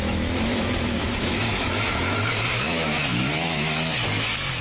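Enduro motorcycle engine working hard on a steep, rough climb, its pitch swinging up and down in quick revs in the second half.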